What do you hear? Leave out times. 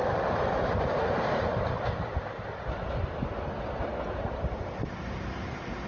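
Orange regional train running across a steel truss railway bridge.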